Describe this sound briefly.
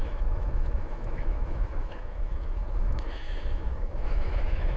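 Wind buffeting the microphone of a camera on an e-bike riding along a paved road: a steady, heavy low rumble with no distinct tones.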